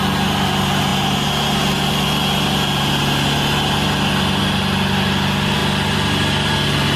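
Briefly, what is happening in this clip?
Portable generator engine running steadily, mixed with the motor of a Harbor Freight dual-action polisher buffing car paint through an orange foam pad. The sound stays steady, with a low engine drone and a thin high whine.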